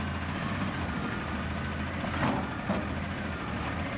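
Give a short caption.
Automated side-loader garbage truck's engine running.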